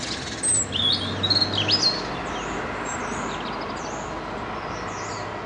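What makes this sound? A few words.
bird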